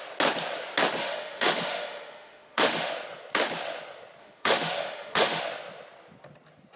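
Eight AR-15 rifle shots fired in a quick stage run, each a sharp crack with a decaying echo. Four come in fast succession, then two pairs follow with short pauses between them.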